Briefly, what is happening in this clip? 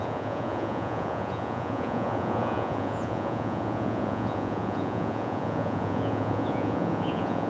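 Steady outdoor background hum with a low rumble, like distant traffic, and a few faint high chirps scattered through it.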